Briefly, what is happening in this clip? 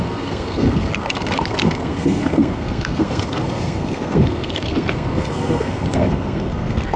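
Water lapping and slapping against the hull of a small fishing boat, with wind on the microphone and scattered knocks and clicks from the fishing rod and line being handled.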